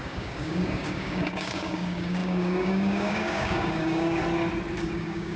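Audi RS3's turbocharged inline five-cylinder engine and exhaust accelerating, heard from inside the cabin in a road tunnel: the engine note rises in pitch, is loudest about three seconds in, changes note shortly after, then runs steadier.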